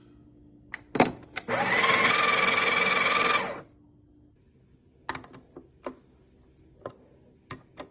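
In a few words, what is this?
coffee grinder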